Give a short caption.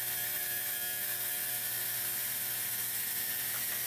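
Steady electrical hum with a hiss over it. A few faint clicks and rattles come from a chainsaw's steel chain and bar being handled as they are taken off.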